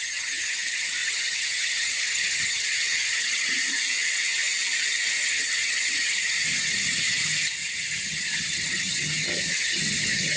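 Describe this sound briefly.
Hot cooking oil sizzling steadily around a whole chicken deep-frying in a pot.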